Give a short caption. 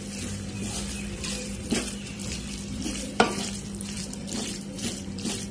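Beef tripe (botti) frying and sizzling in masala in an aluminium pan while a wooden spatula stirs it, with scattered scrapes and light knocks of the spatula against the pan.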